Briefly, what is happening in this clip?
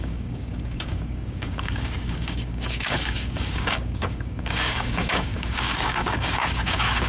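Paper pages of a handmade journal being turned and handled.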